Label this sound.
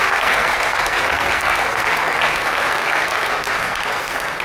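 applause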